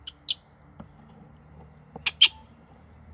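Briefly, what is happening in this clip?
Baby macaque giving a series of short, high calls, each rising and falling in pitch.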